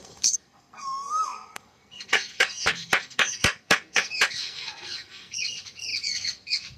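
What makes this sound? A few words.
cow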